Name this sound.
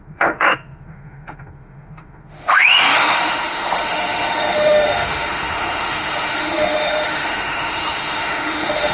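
hand mixer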